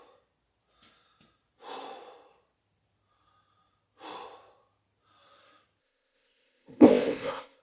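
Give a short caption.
A man breathing hard through pistol squats.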